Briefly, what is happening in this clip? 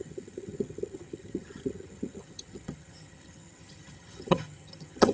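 Small handling noises of a precision screwdriver and tiny screws: soft irregular rattling and scraping.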